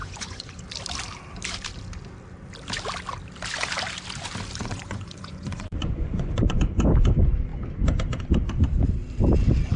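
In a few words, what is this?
fish splash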